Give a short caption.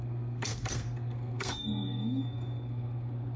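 SCM Smith-Corona Coronet Electric 12 electric typewriter typing: about ten separate key strikes with uneven pauses between them, over the steady low hum of its running motor.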